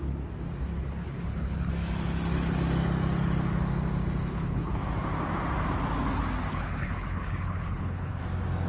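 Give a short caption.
Road traffic: several motor vehicles pass one after another, each swelling and fading, over a steady low engine hum.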